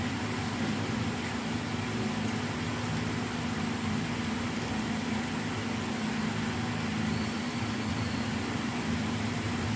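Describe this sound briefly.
A steady low machine hum.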